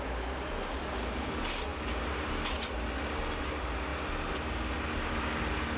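Steady low rumble of construction machinery, with a couple of faint clanks about one and a half and two and a half seconds in.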